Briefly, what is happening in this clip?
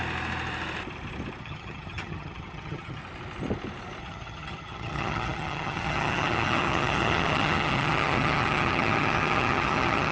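Diesel tractor engines running under heavy load while pulling a loaded trolley.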